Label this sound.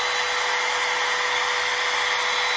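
power tool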